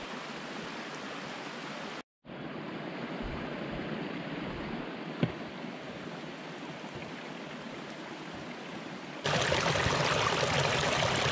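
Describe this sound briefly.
Mountain stream rushing steadily.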